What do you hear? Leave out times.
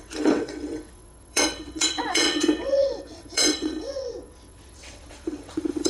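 Baby banging on an upturned stainless steel cooking pot: several irregular metallic clangs, each ringing on briefly, with a few short baby vocal sounds in between.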